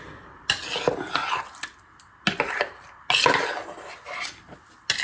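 A knife cutting up set jelly in a bowl, the blade knocking and scraping against the bowl in several short bursts.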